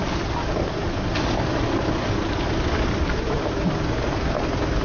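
Off-road 4x4 vehicle moving slowly over a rough trail: a steady low engine and road rumble with a few light knocks and clicks.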